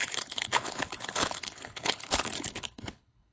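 A foil trading-card pack, a 2023 Panini Illusions football pack, being torn open and crinkled: a dense run of crackling for about three seconds that then stops.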